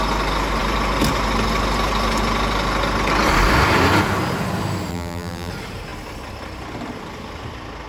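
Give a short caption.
Scania R440 tractor unit's 440 bhp Euro 5 six-cylinder diesel idling steadily.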